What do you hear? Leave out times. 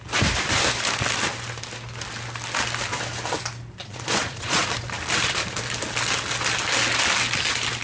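Crinkly nylon cat play tunnel rustling and crackling in irregular bursts as cats paw at it, climb on it and push through it, with a few sharp, loud crinkles.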